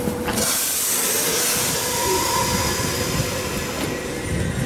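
Toyama Chiho Railway 10030 series electric train, a former Keihan 3000 series, running past close by: a steady rumble of wheels on rail under a loud hiss, with a brief wheel squeal about two seconds in.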